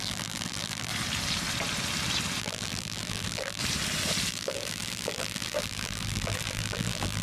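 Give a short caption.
Chopped chicken livers with chilli and garlic sizzling in oil in a frying pan, with the spatula scraping and tapping against the pan as they are stirred.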